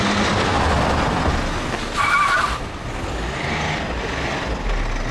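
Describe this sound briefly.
A small van's engine running as it drives up and idles on a wet street.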